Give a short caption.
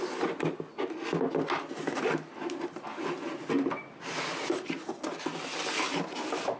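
Cardboard box handled while a heavy drilled-and-slotted steel brake rotor is slid out of it: a long run of scraping and rustling with a few sharp knocks.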